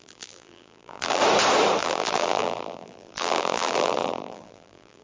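Handgun shots fired in two quick strings, the first about a second in and the second about three seconds in, each shot echoing off the walls of an indoor range.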